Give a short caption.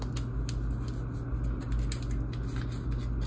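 Seasoning shaken from a small paper packet onto raw fish fillets: scattered light ticks and crinkles, over a steady low hum.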